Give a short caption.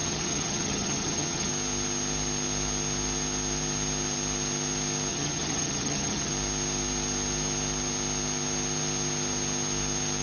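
Steady electrical mains hum with a buzz of low overtones, a thin high whine and faint hiss: the playback noise of a blank stretch of old videotape after the recording has ended.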